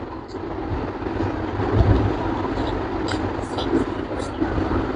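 Close-up mukbang eating: chewing and wet mouth smacks, heard as scattered short, sharp clicks over a steady low rumble.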